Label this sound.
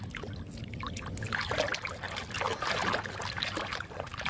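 water sloshing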